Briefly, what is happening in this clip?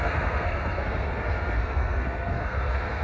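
Boeing 787 jet engines at takeoff thrust during the takeoff roll: a loud, steady roar with a heavy deep rumble.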